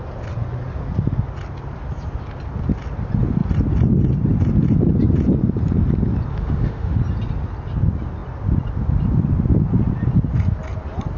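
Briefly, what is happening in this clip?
Wind buffeting the microphone in gusts, under indistinct voices in the background, with the faint hooves and harness of a four-pony carriage team.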